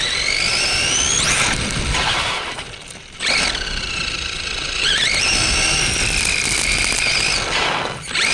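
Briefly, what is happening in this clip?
RC truck's electric motor and gears whining, rising and falling in pitch again and again as it speeds up and slows down, over the rough noise of its tyres on gravel.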